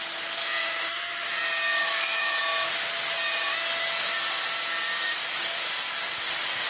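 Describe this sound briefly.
Festool plunge router starting up.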